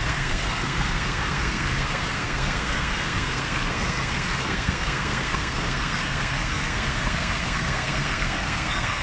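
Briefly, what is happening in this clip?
Steady rushing water, an even hiss with a low rumble beneath it, unchanging throughout.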